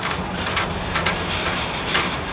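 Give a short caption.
Irregular light metallic clicks and scrapes as the factory muzzle brake of an AK pistol is turned by hand and unscrewed off the threaded barrel, its retaining detent filed down so it will turn. A faint steady low hum lies underneath.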